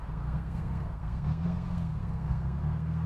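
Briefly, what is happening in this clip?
Off-road 4x4's engine revving under load as it crawls over rocks.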